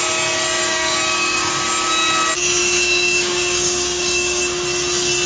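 Router table running with a steady tone as a roundover bit shapes the edge of a wooden rail. About two seconds in it changes abruptly to a SawStop table saw running and cutting through the rail, with more low rumble and hiss.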